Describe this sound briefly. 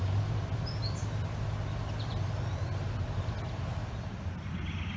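A steady low rumble, with a few faint bird chirps over it.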